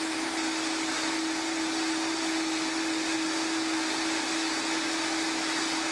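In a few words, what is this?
blender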